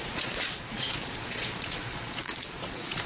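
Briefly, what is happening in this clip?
Small clear plastic zip bag of screws and printer parts crinkling as it is handled, with a scatter of light irregular clicks and crackles.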